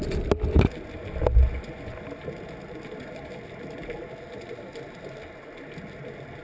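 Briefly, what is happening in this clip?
Underwater sound through a GoPro's waterproof housing: a muffled steady wash.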